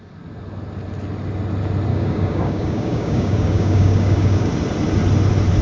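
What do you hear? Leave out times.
2000 Toyota 4Runner's engine idling, a steady low hum.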